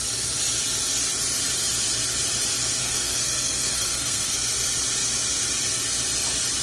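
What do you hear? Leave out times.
Glassworking bench torch burning with a steady hiss while glass rod is held and turned in its flame.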